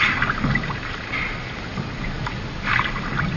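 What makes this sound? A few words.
kayak paddle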